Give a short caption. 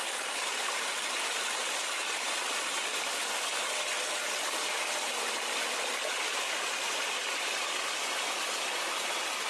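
Steady rush and splash of water spilling from a canal bywash weir's outfall over the edge of sheet piles into the canal.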